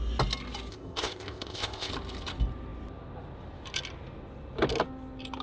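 Scattered clicks, knocks and light rattles of things being handled, including a stainless steel kettle, with one sharper knock about five seconds in.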